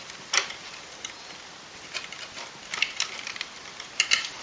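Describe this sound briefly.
A plastic wire nut being twisted by hand onto two twisted-together wires: scattered small clicks and scrapes of plastic and wire.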